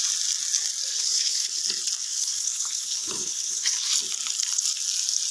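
Onion slices, garlic cloves and tomato shallow-frying in a little oil in a metal pan, giving a steady sizzle. A metal spoon scrapes and taps the pan as the pieces are turned over to brown the other side, with the clearest knock about three seconds in.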